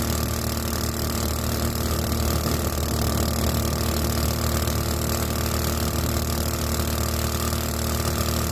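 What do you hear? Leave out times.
The "224" boat motor running steadily at a constant cruising speed, driving a 7-inch two-blade prop on a flat-bottom jon boat. The pitch stays even throughout.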